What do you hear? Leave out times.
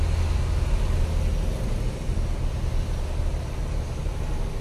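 Truck engine running steadily while driving through town traffic, heard from inside the cab as a low rumble.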